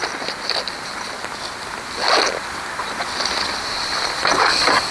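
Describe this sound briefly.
Scattered sharp clicks and light knocks of metal pliers and fishing gear being handled in a small plastic boat.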